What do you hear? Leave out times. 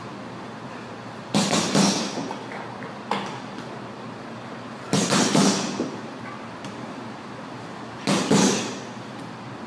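Boxing gloves punching a hanging Life Fitness heavy bag.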